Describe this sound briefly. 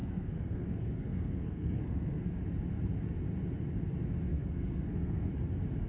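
Steady low rumble of engine and airflow noise inside the cabin of an Airbus A330-200 on its descent to land.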